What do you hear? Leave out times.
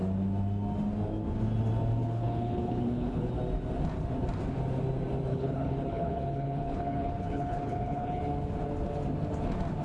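Sangi Railway 270-series narrow-gauge electric train running, heard from inside the car: the traction motors and gearing whine, several tones drifting slowly up and down in pitch as the speed changes, over a steady rumble of wheels on rail.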